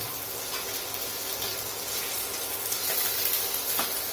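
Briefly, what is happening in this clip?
Chilli-sardine paste sizzling in a nonstick wok, with a wooden spatula scraping and knocking against the pan now and then.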